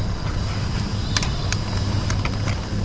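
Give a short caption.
A steady low machine hum with a faint high whine, and scattered light clicks and taps.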